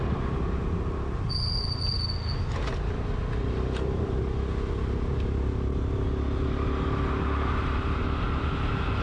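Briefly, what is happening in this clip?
Motorcycle engine running steadily while riding along a road, with constant wind and road noise on the microphone.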